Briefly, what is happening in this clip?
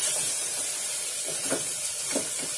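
Onion, tomato and ginger-garlic paste sizzling steadily in hot oil and ghee in an aluminium pressure cooker while being stirred, with a few light scrapes against the pot.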